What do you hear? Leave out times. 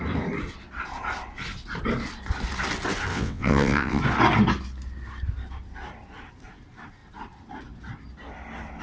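Two greyhounds play-fighting, panting hard.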